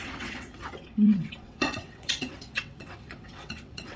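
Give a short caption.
Close-up eating sounds: chewing and mouth clicks, with wooden chopsticks and a wooden spoon tapping and scraping a ceramic plate.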